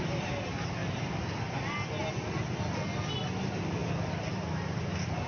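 Outdoor market ambience: people's voices talking and motorbike traffic running, a steady mix with no single standout event.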